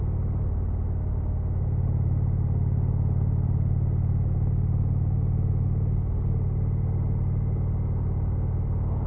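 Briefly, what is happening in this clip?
Indian Chief's Thunder Stroke 111 V-twin engine running at a steady cruise through a Freedom Performance exhaust, a continuous low rumble heard from the rider's seat.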